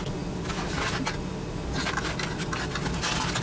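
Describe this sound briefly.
Irregular scratching, scraping and light clicks of a thin steel pushrod wire being handled against foam board and fitted to a small plastic servo horn.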